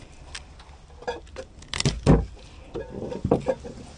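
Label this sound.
knocks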